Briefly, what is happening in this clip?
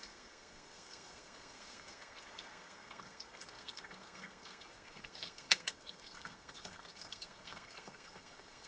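Liquid pouring and trickling into a tank, with knocks and clatter of plastic containers being handled.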